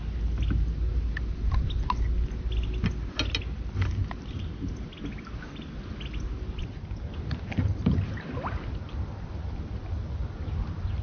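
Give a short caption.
Handling noises in a kayak as a rockfish is unhooked in a landing net and let go over the side: scattered clicks and knocks.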